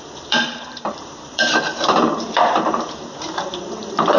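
A cooking spoon stirring yogurt-coated chicken pieces in a metal kadai. It knocks sharply against the pan about five times, with scraping between the knocks.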